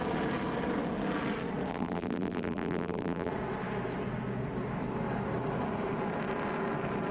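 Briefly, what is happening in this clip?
Jet noise from US Navy Blue Angels F/A-18 Hornets flying away.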